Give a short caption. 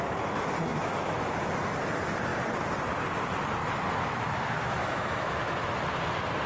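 A large river's water rushing steadily, an even, unbroken noise.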